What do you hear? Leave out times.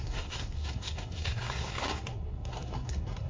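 2022 Select football trading cards being handled and shuffled by hand.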